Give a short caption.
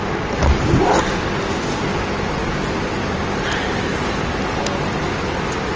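Steady room hiss.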